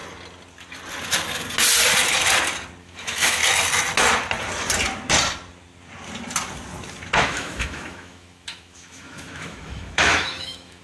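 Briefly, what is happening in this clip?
Kitchen drawers and cupboards being pulled open and pushed shut, with sliding scrapes, clinking and rattling, and four loud knocks spread through the stretch.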